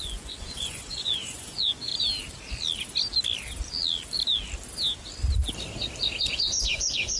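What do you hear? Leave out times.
Songbirds singing: a run of quick down-slurred chirps.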